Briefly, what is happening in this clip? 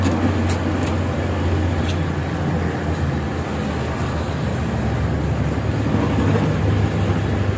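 Street traffic noise: a steady low rumble of motor vehicles running past.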